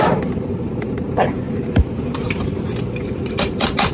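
A few sharp taps and clicks of a utensil against bowls as creamed butter and brown sugar is scraped from a small bowl into the mixing bowl: one just after the start, a couple around a second and a half to two seconds in, and a quick cluster near the end.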